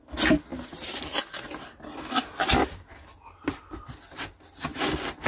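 Cardboard packaging being opened and handled: irregular knocks and scrapes of the box, with rustling as a hand reaches in and moves a fabric carry bag. The sharpest knocks come about half a second in and about two and a half seconds in.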